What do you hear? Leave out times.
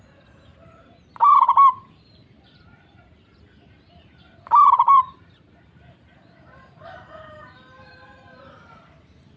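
Zebra dove (local perkutut) cooing.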